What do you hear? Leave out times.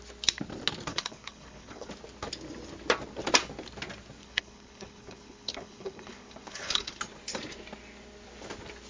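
Irregular clicks and knocks from an Olympia Model 50/51 electric typewriter being handled and having its power cord plug pushed into the socket at the back, over a steady low hum. The clicks come in small clusters.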